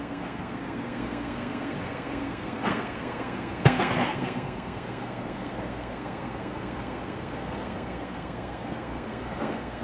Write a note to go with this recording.
In the Market, Chicken sounds, Sony Hi-MD MZ-RH1 +Sony ECM-MS907